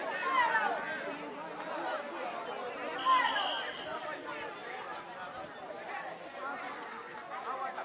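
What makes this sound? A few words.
crowd chatter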